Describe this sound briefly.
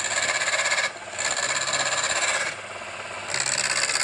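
Wood lathe running while a hand-held turning chisel cuts into the spinning wooden cylinder: a continuous, loud scraping hiss of the cut over the motor's low hum. The cutting noise breaks off briefly a few times where the tool eases off the wood.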